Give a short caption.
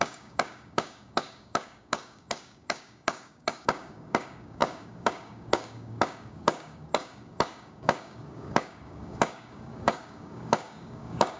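Claw hammer striking a water-soaked iPad's shattered glass screen on asphalt.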